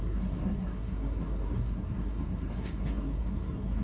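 A car's engine idling: a steady low rumble with nothing else standing out.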